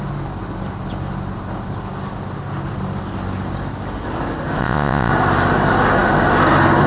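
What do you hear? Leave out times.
A small canal cruiser's engine running steadily at cruising speed, a low even hum.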